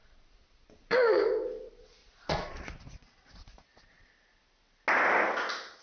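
A Kinder egg plastic capsule filled with baking powder and vinegar bursting open with a bang as the gas from the reaction builds pressure inside. There are several sudden knocks and pops, the loudest near the end.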